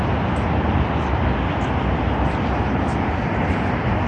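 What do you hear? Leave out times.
Steady road-traffic noise from the multi-lane road below.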